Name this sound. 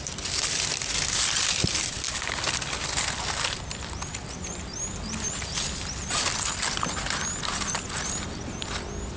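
kindling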